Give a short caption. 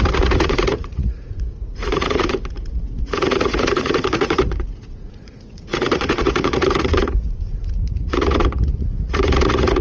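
iRobot Looj 330 gutter-cleaning robot's drive and auger motors running in short spells in a clogged gutter.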